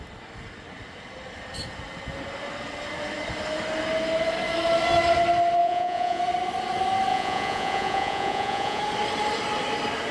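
Class 377 Electrostar electric multiple unit running through the station without stopping. Its traction equipment gives a whine that rises slowly and steadily in pitch, over the rumble of the wheels on the rails, and the sound is loudest about five seconds in as the carriages pass close by.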